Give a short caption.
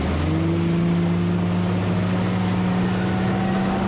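Bass boat outboard motor throttled back.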